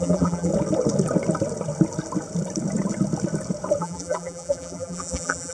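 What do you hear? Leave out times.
Scuba diver breathing through a regulator underwater.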